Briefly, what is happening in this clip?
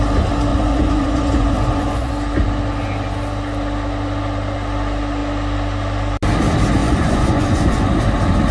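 Freight train running by on the main line: diesel locomotive rumble and the steady roll of cars.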